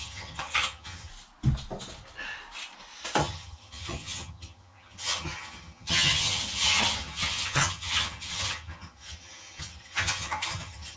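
Plywood offcuts and a timber door being handled: irregular wooden knocks and clatter, with a stretch of scraping in the middle, as offcuts are packed under the door to hold it up.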